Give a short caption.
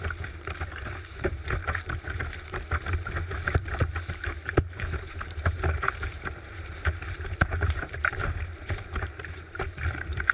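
Kiteboard planing over choppy water, heard from a board-mounted GoPro: steady rushing and splashing of water with a constant low rumble.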